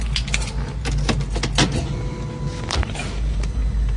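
A few faint, scattered clicks and light rattles from handling inside a car cabin, the sharpest about three seconds in, over a low steady hum.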